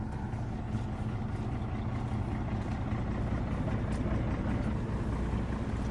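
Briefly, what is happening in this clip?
A truck's engine running as it draws slowly near, a low steady hum growing gradually louder.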